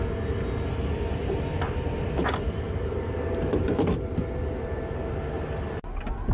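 Steady mechanical hum with a constant mid-pitched tone from a Tesla Supercharger stall charging a car, with a few light knocks and clicks of handling. It cuts off abruptly about five and a half seconds in.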